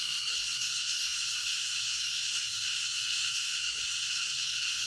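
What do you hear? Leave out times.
Loud, steady chorus of insects, a continuous high-pitched buzzing drone that holds unchanged throughout.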